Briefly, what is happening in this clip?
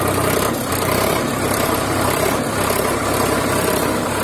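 Sonalika DI 740 tractor's diesel engine running under load as the tractor, stuck in deep mud with its rear wheels caked, tries to drive free.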